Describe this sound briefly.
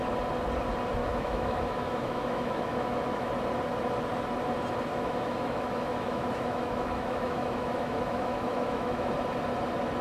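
Steady mechanical hum at a fixed pitch over a low rushing noise.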